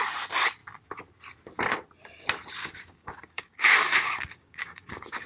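Fixed-blade knife with an AUS-8 stainless blade slicing through a sheet of printer paper in a paper-cutting sharpness test. The paper rasps and crinkles in uneven strokes, loudest about three and a half seconds in.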